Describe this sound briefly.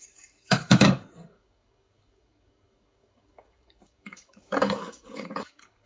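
A tape measure and steel rulers handled on a wooden picture frame on a workbench.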